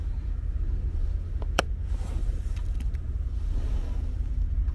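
A single sharp camera shutter click about one and a half seconds in, followed by a couple of fainter clicks, over a steady low outdoor rumble.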